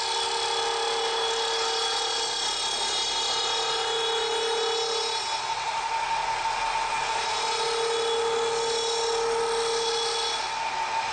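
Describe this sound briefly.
Rotating gear cutter running steadily as it mills teeth into a yellow plastic gear blank on a dividing attachment, giving a steady machine whine.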